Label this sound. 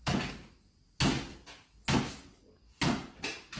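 dog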